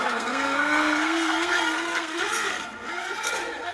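Zip line trolley running along the cable, a steady whine that rises slightly in pitch as the rider gathers speed, then fades over the last second or so as it moves away.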